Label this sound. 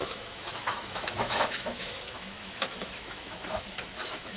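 rustling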